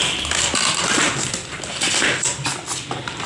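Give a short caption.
Cardboard box being unpacked by hand: packing tape cut with a knife, the flaps pulled open and the parts lifted out, making an irregular run of rustling, scraping and small knocks.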